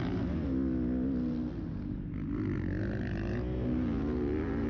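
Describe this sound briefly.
Dirt bike engine heard on board.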